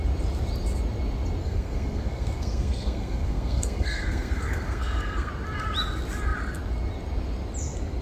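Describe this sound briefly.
Woodland ambience with a steady low rumble and scattered short high bird chirps.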